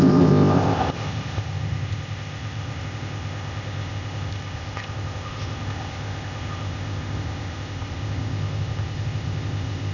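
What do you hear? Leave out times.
A sports car's engine revving hard as it accelerates away, its pitch climbing and dropping back several times through the gears. After a sudden cut, a Lamborghini Murciélago's V12 runs steadily at low revs as it rolls slowly.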